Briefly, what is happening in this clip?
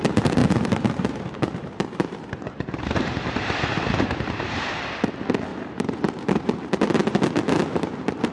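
Fireworks display: shells bursting in quick succession with crackling.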